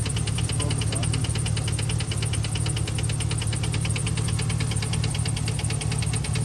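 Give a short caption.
GM Vortec V8 truck engine idling, a steady hum with a fast, even ticking or knocking running over it.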